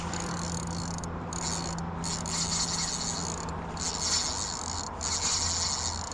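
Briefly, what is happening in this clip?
Penn Fierce 4000 spinning reel working with a continuous mechanical rasp while a hooked chum salmon is played, over a steady low hum.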